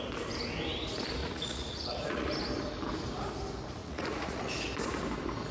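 Hand pelota ball played on a frontón court: sharp smacks of the ball against hands, wall and floor, about 2 s, 4 s and 5 s in.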